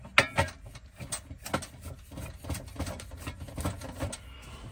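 A quick, irregular run of light clicks and taps, roughly three a second, that stops a little after four seconds in.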